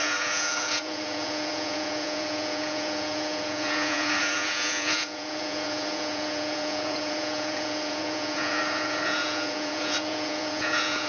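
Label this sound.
jointer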